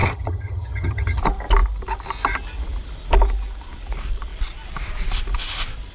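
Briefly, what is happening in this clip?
Wind buffeting the microphone of a GoPro on a moving bicycle, a steady low rumble, with sharp clicks and knocks from the bike rattling over the road.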